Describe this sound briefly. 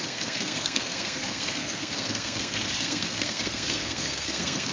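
Steady rain pattering onto a pool of muddy runoff, with the water running and swirling down into a drain opening.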